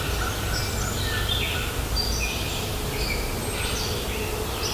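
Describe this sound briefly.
Outdoor birdsong: many birds chirping and calling in short, irregular phrases over a steady low rumble.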